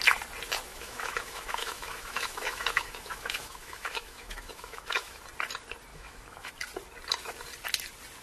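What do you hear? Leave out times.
Close-miked chewing of saucy chilli chicken and chow mein, with many small wet mouth clicks while eating.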